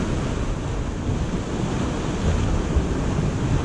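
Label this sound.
ocean waves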